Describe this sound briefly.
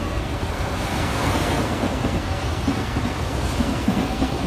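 Freight train hauled by an electric locomotive passing through a station without stopping.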